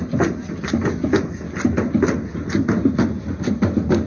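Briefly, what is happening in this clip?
Matachines dance percussion.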